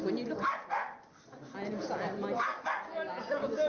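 A dog barking amid people talking.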